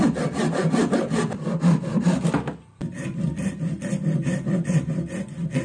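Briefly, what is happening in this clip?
Hand saw cutting into a hardwood block in a vise, rapid steady strokes.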